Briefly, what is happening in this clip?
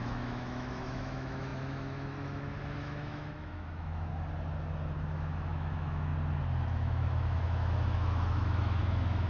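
Diesel tractor-trailers, Kenworth semis, passing close on a highway one after another: deep engine drone with tyre and wind noise that swells and fades as each goes by.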